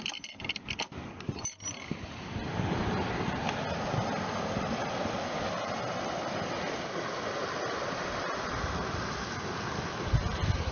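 A few knocks and fabric rubbing as the camera is handled. From about two and a half seconds in, a steady rushing of a stream flowing over rocks.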